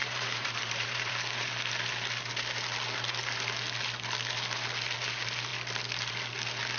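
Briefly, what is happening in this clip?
Parchment paper crinkling and rustling as it is folded by hand, a dense run of fine crackles over a steady low hum.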